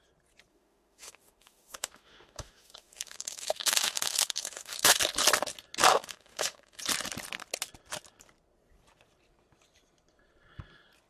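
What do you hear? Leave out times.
A plastic hockey-card pack wrapper being torn open and crinkled by hand. A few light handling clicks come first.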